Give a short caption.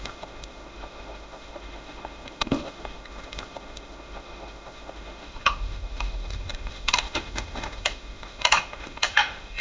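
Kitchen knife slicing button mushrooms on a wooden cutting board.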